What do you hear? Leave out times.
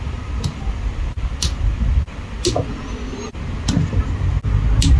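Small fly-tying scissors snipping the legs of a nymph.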